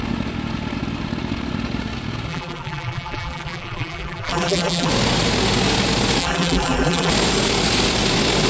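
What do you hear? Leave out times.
Woodland Mills HM130MAX portable bandsaw mill's engine running, loud during two long passes of the blade through a black locust log.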